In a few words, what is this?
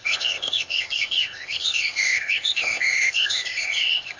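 birds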